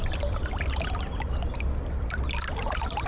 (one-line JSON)
{"title": "Saint-Pierre-lès-Elbeuf, France - Eure confluence", "date": "2016-09-19 15:00:00", "description": "The Eure river confluence, going into the Seine river. It's a quiet place, contrary to Elbeuf city.", "latitude": "49.29", "longitude": "1.04", "altitude": "4", "timezone": "Europe/Paris"}